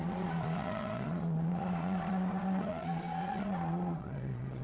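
Nissan 180SX's engine heard from inside the cabin, held high in the revs through a drift. The pitch dips briefly and comes back about one and a half seconds in, peaks in the middle and drops off a little after four seconds, with tyre skid noise over it mid-slide.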